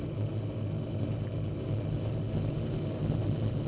Southville, Bristol, Bristol, City of Bristol, UK - Noisy Air Vent on Pavement
Yellow air vent on pavement making loud clicking noise, recorded with NTG-2 onto minidisc.
20 December 2014, 20:00